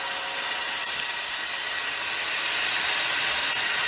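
Steady hiss of compressed air from a milling machine's coolant nozzles in air-only mode, blowing chips clear of an end mill cutting plastic.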